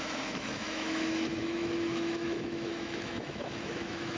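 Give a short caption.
Skid steer loader's engine and hydrostatic drive running steadily while the machine drives, turns and works its bucket.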